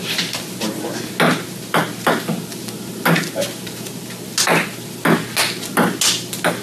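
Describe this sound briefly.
Table tennis rally played with Rubik's cubes as paddles: a run of sharp clicks as the ball strikes the cubes and bounces on the table top.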